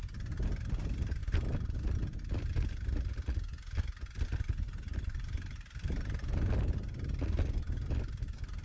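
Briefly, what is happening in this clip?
Wind buffeting the microphone of a camera on a moving bicycle, as a low rumble that rises and falls in gusts, over the bike rolling across bumpy grass.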